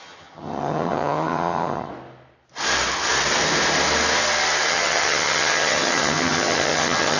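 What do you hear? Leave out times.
Rotary hammer with a 6 mm bit drilling holes into the ceiling for conduit-clamp dowels. Two long runs.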